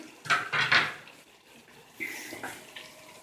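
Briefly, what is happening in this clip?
Wooden spoon stirring and scraping in an aluminium cooking pot.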